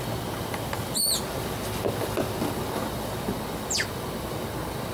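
A few faint, short, high-pitched chirps that fall in pitch, one about a second in and another near four seconds, with a couple of soft clicks between them.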